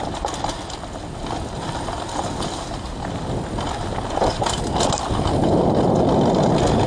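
Mountain bike ridden fast down a dirt forest trail: tyres rumbling over dirt and roots and the bike rattling, with a few sharp knocks. The rumble grows louder about five and a half seconds in.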